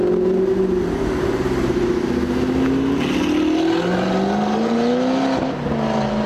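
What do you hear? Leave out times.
Car engines revving and pulling away one after another, their pitch climbing and falling with each rev and gear change.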